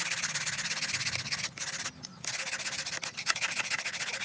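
Sandpaper wrapped around a stick rubbed rapidly back and forth against a wooden slingshot fork: steady sanding strokes, with a brief pause about two seconds in.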